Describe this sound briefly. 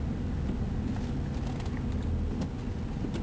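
Mazda Miata's four-cylinder engine through an aftermarket Vici dual exhaust, heard from inside the cabin while driving. The engine note rises as the car accelerates.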